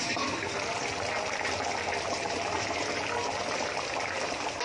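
Coconut milk simmering and bubbling in an uncovered wok, a steady crackle of small pops. The wok's lid clinks as it is lifted off about half a second in, and a loud metallic clatter comes near the end.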